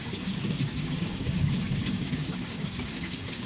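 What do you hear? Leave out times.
A chef's knife cutting raw chicken breast on a plastic cutting board, with a few soft knocks of the blade on the board.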